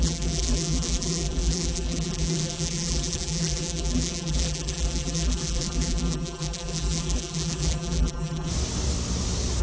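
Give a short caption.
Steady hiss of compressed-air spray guns spraying a glass coating, over a constant low rumble of spray-booth air handling.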